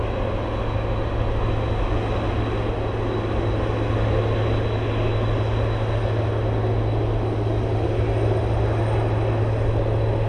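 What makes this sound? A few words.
jet engine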